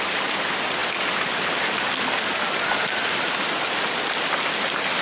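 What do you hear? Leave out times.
Steady rain falling on forest leaves, a constant patter with many individual drops ticking through it.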